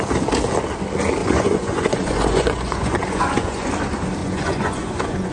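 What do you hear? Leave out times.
A Jeep Wrangler crawls over loose creek-bed rocks with its engine running steadily, while the tires crunch and clatter on the stones.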